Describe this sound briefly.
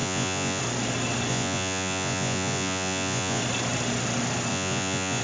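Steady machine noise, a low hum under an even hiss with no change, from the running ATV SRO 702/704 reflow oven while its chamber is purged with gas.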